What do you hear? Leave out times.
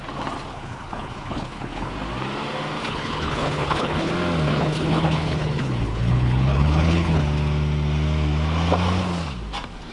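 2017 Jeep Cherokee Trailhawk engine revving under load as it climbs a dirt trail.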